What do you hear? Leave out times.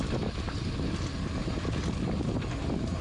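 Wind buffeting the microphone while a mountain bike rolls along a dirt trail, over a steady low rumble of knobby tyres on dirt, with scattered brief clicks and rattles from the bike.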